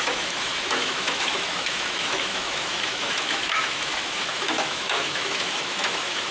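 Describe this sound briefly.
Steady heavy rain, a dense hiss full of distinct individual drop hits.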